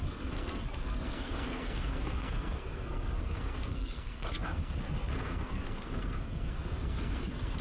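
Wind buffeting the camera's microphone over the rumble of a mountain bike rolling fast down a dirt singletrack, with a few sharp knocks and rattles from the bike, the loudest about four and a half seconds in.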